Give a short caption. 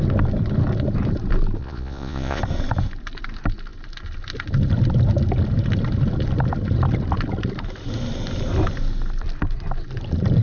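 Scuba diver breathing through a regulator underwater.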